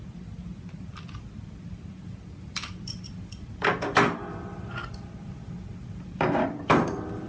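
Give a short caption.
Light metal clicks of adjustable wrenches being handled.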